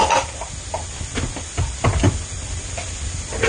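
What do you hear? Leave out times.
Wood fire crackling in a woodstove: irregular pops and snaps from freshly lit logs that still hold some sap.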